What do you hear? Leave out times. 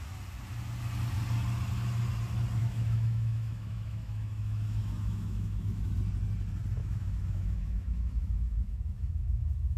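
Freshly swapped 8.1-litre Vortec 8100 big-block V8 running steadily in the truck after its engine swap.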